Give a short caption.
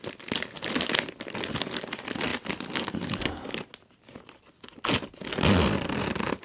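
White plastic poly mailer bag being torn open by hand and crinkled, a dense crackling rustle of plastic film.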